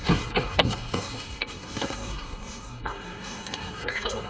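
Car collision: a quick run of loud bangs and crunches in the first second or so, followed by scattered smaller clicks and rattles.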